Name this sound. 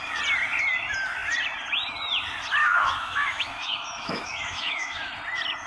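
bird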